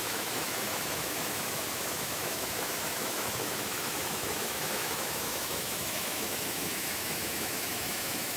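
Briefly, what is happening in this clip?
Waterfall pouring onto rocks: a steady, unbroken rushing of falling water.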